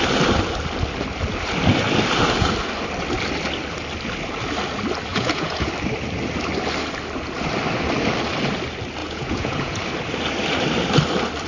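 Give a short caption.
Small lake waves lapping and splashing.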